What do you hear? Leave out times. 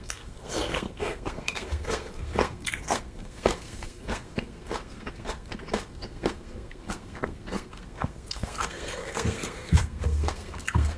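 Close-miked chewing and crunching of kimchi and mulhoe (cold raw-fish soup), a dense run of small wet clicks and crunches. A wooden spoon scrapes and knocks in a ceramic bowl.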